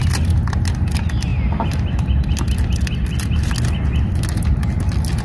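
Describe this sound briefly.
Scissors snipping and working open a paper bag of corn flour: a string of small sharp clicks and paper crinkles over a steady low rumble.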